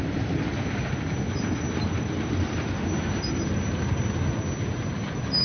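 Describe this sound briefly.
Double-stack intermodal freight train rolling slowly past: a steady rumble and rattle of the well cars' wheels on the rails.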